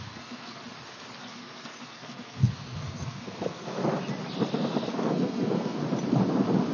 Thunderstorm in May, 2022
A nice storm in upstate New York (Danby). Some birds can be heard chipping in the background. Along with some unfortunate wind. No cars or human sounds can be heard.
storm, thunder, birds, rain, spring, birdsong, weather, thunderstorm, nature, raindrops, field-recording